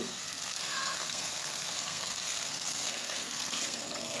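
Meat stock, the water the goat meat was boiled in, being poured steadily into a pot of frying meat and potatoes: a continuous pouring splash.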